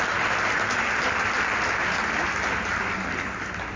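Audience applause, the clapping dying away steadily.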